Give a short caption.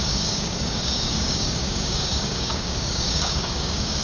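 Steady insect chorus in summer woodland, a high even hiss that swells and fades slowly, over a low rumble. A few sharp clicks from the walker on the trail.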